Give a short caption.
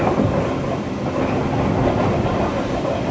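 Electric passenger train running along the track: a steady rumble and hum, with wheels clicking irregularly over rail joints.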